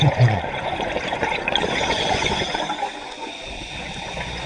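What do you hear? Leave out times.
Underwater scuba breathing.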